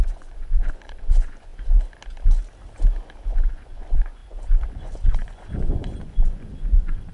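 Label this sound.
footsteps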